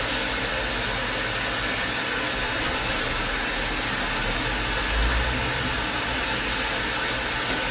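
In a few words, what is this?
hiss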